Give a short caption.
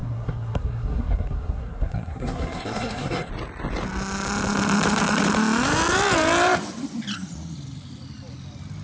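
Turbocharged Toyota Supra engine revving and accelerating hard in a string of short clips that cut abruptly from one to the next, its pitch climbing and falling with the throttle and gear changes.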